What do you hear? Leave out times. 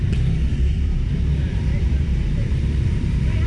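Steady low rumble of wind buffeting the microphone of the ride capsule's onboard camera while the capsule is in motion.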